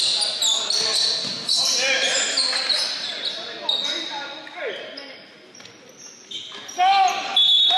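Basketball game sounds echoing in a gym: a ball bouncing and sneakers squeaking on the hardwood, with players' voices. Near the end someone shouts, then a long, steady referee's whistle blast.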